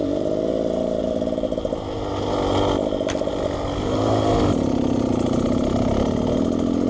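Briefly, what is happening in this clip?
A 2019 Beta Xtrainer two-stroke dirt bike engine being ridden on a trail, heard close up from the bike.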